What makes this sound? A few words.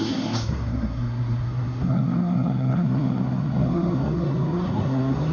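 truck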